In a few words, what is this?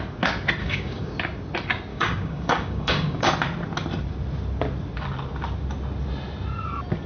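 bolt hardware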